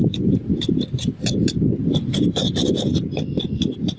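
Barnacles and grime being scraped and rubbed off a horseshoe crab's hard shell: a continuous rasping scrape dotted with many sharp clicks, thickest about two and a half to three and a half seconds in.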